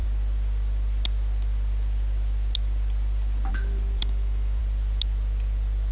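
Computer mouse clicking: four short, sharp clicks, one to one and a half seconds apart, over a steady low hum.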